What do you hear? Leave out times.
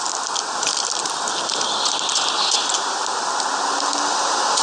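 European greenfinch cracking sunflower seeds and pecking on the feeder tray: irregular bunches of sharp little clicks and ticks over a steady background hiss.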